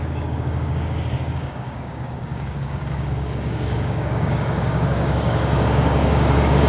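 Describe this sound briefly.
Heavy diesel trucks passing on a highway.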